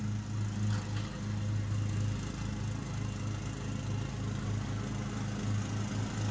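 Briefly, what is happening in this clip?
Cub Cadet XT1 riding lawn tractor running steadily while it mows and bags fallen leaves through its dual bagger.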